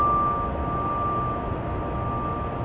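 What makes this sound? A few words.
piano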